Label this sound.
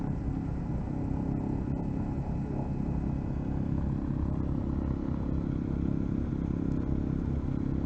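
aircraft engine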